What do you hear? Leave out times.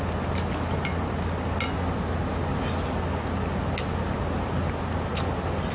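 Eating at close range: soft chewing of stew meat with about seven or eight scattered light clicks of chopsticks and spoons on the dishes, over a steady low hum.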